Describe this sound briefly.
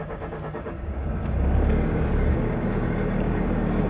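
Bobcat skid-steer loader's diesel engine starting.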